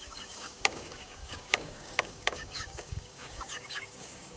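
A flock of young Cornish Cross and Red Ranger meat chickens clucking and cheeping softly, with a few sharp clicks and low thumps in between.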